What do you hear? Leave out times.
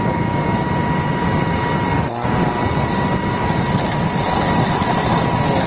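A loud, steady engine-like running sound with a thin high whine over it, for the toy dumper truck.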